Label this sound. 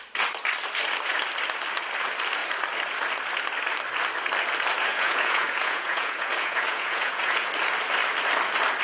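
applause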